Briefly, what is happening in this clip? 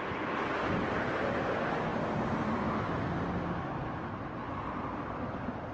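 Road traffic: cars passing one after another, the noise swelling and fading with each pass over a steady background hum.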